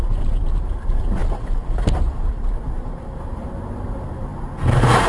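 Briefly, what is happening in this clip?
Car on the move heard from a dashcam: steady road and engine rumble with a couple of light clicks.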